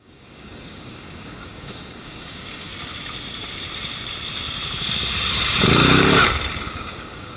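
Suzuki DR650 single-cylinder dual-sport motorcycle riding through a shallow creek. Its engine grows steadily louder as it approaches, peaks with a rush of engine and splashing water as it passes close about five and a half seconds in, then fades quickly.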